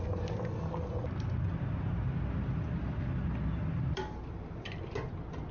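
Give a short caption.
Soup being ladled out of a stainless steel pot into ceramic bowls: a few sharp clinks of the ladle against the pot.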